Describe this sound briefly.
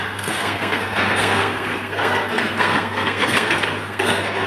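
Industrial workshop noise around a 25 kW induction forging machine running under load: a steady low electrical hum beneath a loud, uneven rattling din.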